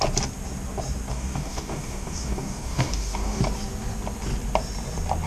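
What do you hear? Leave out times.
Scattered light clicks and taps of a dimmer switch and its stiff wires being handled and worked into a wall switch box.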